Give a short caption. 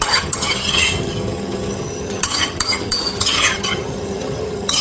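A metal spoon clinking and scraping against a dish as green chilli paste is spooned onto chopped greens in a pressure cooker, in three bunches of quick sharp clinks.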